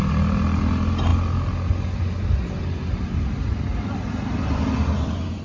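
Road traffic passing close by: motorcycle and small pickup truck engines running past, the sound dying away near the end.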